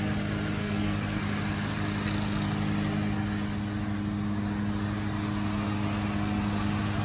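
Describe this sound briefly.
An engine running steadily at a constant pitch, a low even hum over a noisy background.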